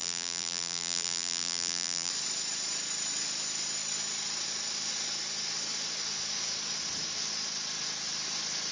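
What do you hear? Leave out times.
Wood-Mizer LT35 hydraulic sawmill running steadily at full speed, its band blade sawing lengthwise through a squared log, with a constant engine hum under the hiss of the cut.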